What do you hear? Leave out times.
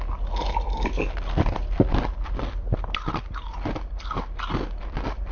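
Close-miked drinking: slurping and gulping a milky drink from a glass, with dense, quick crackly mouth clicks throughout.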